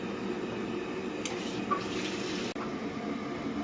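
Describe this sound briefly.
Steady rushing noise with a few light clicks and knocks.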